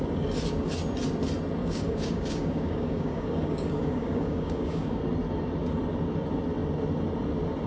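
Steel-bristle hand wire brush scrubbing forge scale off a hot-forged steel leaf on the anvil, about three scratchy strokes a second, stopping about two seconds in. Under it, a steady low rushing noise from the running forge.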